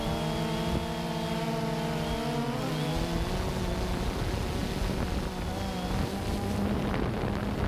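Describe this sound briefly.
A DJI Phantom quadcopter's motors and propellers running, heard on board with wind on the microphone. It is a steady hum whose pitch wavers and shifts a few times as the drone moves.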